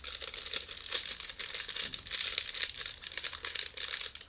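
Small crinkly candy wrapper being worked open by hand: a continuous dense crinkling and crackling of the packaging.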